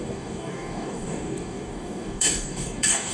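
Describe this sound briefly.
A metal spoon clinking against a cooking pot, over a steady low background noise. A few light taps come early.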